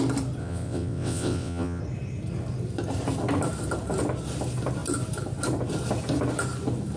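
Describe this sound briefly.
Hands kneading and mixing chopped greens into a gram-flour spice mix in a stainless steel bowl: irregular squishing and rustling with frequent metallic clinks and scrapes against the bowl.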